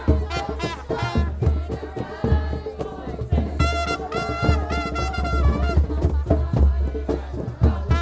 Amsterdam, Netherlands - Extinction Rebellion 2
some more chanting!
Noord-Holland, Nederland, 7 October 2019